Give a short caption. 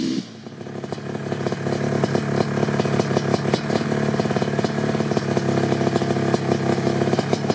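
Suzuki LT500R Quadzilla's 500cc two-stroke single, through an FMF Fatty pipe and Powercore silencer.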